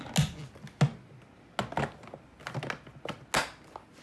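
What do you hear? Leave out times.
Clear plastic vacuum dustbin being emptied onto a carpet. A fast rattle of clicks comes first.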